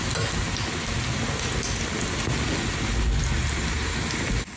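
Breaded slice of bread shallow-frying in hot oil in a pan: a steady sizzle with scattered crackling pops. Near the end it drops suddenly to a fainter sizzle.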